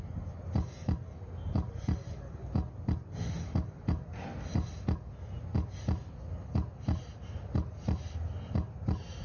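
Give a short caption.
Heartbeat sound.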